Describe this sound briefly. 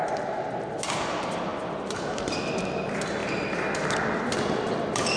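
Badminton being played in an indoor hall: a string of sharp racket hits on the shuttlecock, mixed with short high squeaks from shoes on the court floor.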